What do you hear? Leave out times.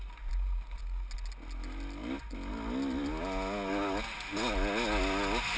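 Dirt bike engine ridden hard over rough ground, its revs rising and falling again and again as the throttle opens and closes. Wind rushes over the helmet-mounted microphone underneath.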